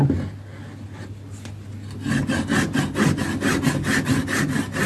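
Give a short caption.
Small backsaw (a London pattern dovetail saw) cutting through a turned wooden snowman at the neck in quick, even rasping strokes.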